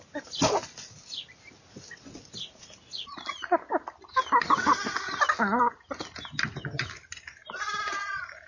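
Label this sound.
chickens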